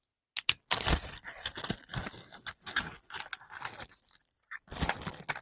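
Plastic packaging crinkling and rustling in irregular crackles and clicks as items are handled and wrapped for shipping.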